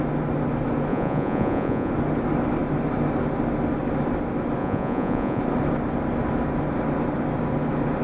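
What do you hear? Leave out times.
Mitsubishi Fuso Aero Star city bus (PDG-AA273KAN) running between stops, heard from inside the cabin: a steady diesel engine drone over road noise.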